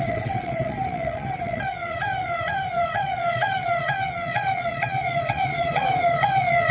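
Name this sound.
police siren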